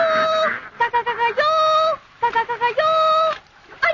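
A reedy wind instrument plays a bouncy phrase: a long held note alternating with a quick run of short, repeated lower notes, about every second and a half.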